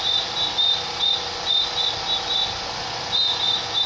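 A drill whistle blown in short, sharp blasts at a steady cadence of about three a second, keeping time for a school drill team, with a short break a little past the middle before the blasts resume.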